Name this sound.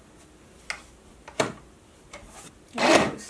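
sewing machine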